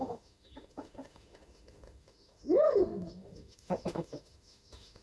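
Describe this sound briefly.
A flock of free-range hens and roosters clucking on and off.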